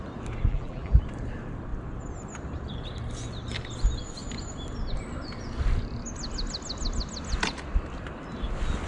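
Songbirds singing over a steady low outdoor rumble: scattered high chirps from about two seconds in, then a fast run of about nine repeated notes past the middle. A couple of short knocks come near the end.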